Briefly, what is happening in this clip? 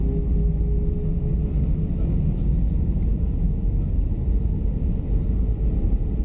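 Airbus A321 cabin noise while taxiing onto the runway: the jet engines run at low taxi thrust, a steady rumble with a steady mid-pitched hum over it.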